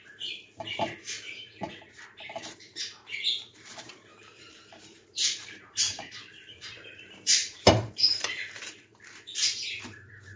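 Plastic stretch film crinkling and rustling, with soft scraping and tapping of a spatula and spoon against a mould, as a thick whipped-cream parfait mixture is pressed and spread into it. A single heavier knock comes about seven and a half seconds in.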